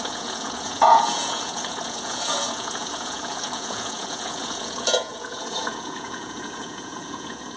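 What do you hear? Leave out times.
Chicken curry simmering and bubbling in a wide aluminium pan, stirred with a wooden spoon.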